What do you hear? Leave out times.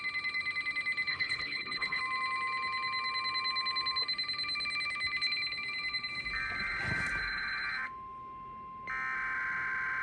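Several NOAA weather radios sounding their alarms at once for a Severe Thunderstorm Warning: beeping and warbling tones layered into a steady chorus.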